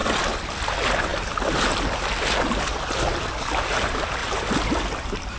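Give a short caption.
Water of the flooded River Regen rushing and splashing in a dense, continuous patter, with wind rumbling on the microphone.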